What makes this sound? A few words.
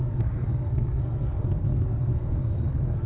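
wind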